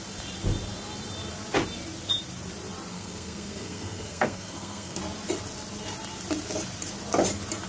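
Sliced onions sizzling steadily in hot oil in a wok, with a metal spatula stirring them and clicking sharply against the pan several times.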